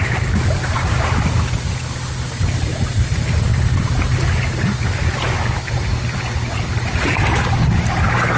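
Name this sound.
seaplane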